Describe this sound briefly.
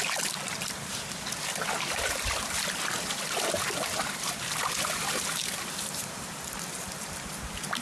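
American Staffordshire Terriers wading through shallow creek water, their legs splashing and sloshing in irregular bursts.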